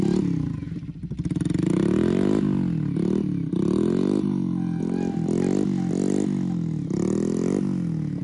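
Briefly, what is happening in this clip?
Small motorcycle engine revved up and down over and over.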